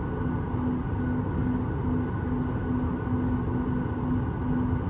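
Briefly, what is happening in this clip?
Boeing 737 MAX 8's CFM LEAP-1B jet engines and rushing air heard from inside the cabin: a steady loud roar with a hum that slowly drops in pitch.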